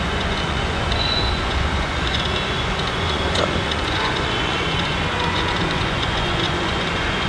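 Steady low outdoor rumble, with faint short high chirps scattered over it.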